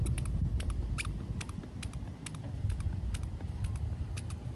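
Footsteps on a hard deck: a run of light, sharp taps, about two to three a second.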